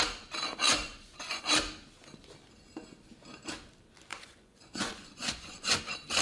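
Long-handled debarking spade scraping bark off an oak trunk in repeated quick strokes, roughly one or two a second. The strokes go softer for a couple of seconds in the middle, then come loud again from about five seconds in.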